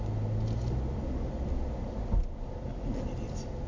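Vehicle noise heard from inside an SUV's cabin as it pulls away and drives on: a steady low engine and road hum, with a single sharp thump about two and a half seconds in.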